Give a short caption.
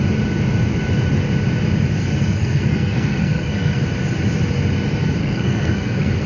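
Cabin noise of a jet airliner in flight: a steady rush of engine and airflow noise with a few constant whining tones over it.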